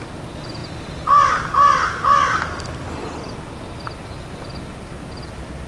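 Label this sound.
bird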